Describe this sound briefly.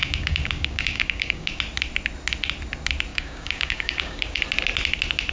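Fast typing on a Jris75 mechanical keyboard with stock HMX Macchiato linear switches, no plate, foam and TX stabilizers: a dense run of key clacks.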